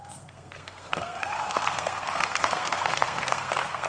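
A large audience applauding. The clapping starts about a second in and goes on as a steady patter.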